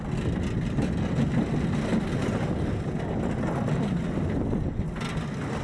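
Train of the Howler, a small family roller coaster, rumbling and rattling steadily along its steel track during a rough ride.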